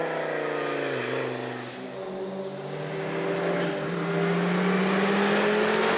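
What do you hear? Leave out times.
Ford Focus ST hill-climb race car's engine revving hard, its pitch climbing under acceleration and dropping again several times as it lifts and shifts for the bends, over a few passes as it approaches and goes by, with tyre hiss from the wet road.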